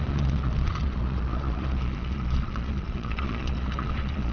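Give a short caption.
A mountain bike being ridden over a snowy forest track: tyre roll and wind on the microphone make a steady low rumble, with scattered light clicks and rattles from the bike.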